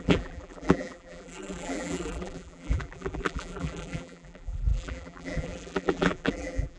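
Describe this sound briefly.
A mountain biker's sniffing and breathing close to a chest-mounted camera, with irregular knocks, clicks and scuffs as he handles his mountain bike on the trail.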